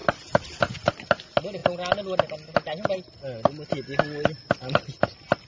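Cleaver chopping and mincing duck meat on a chopping board, a steady run of sharp knocks about three to four a second.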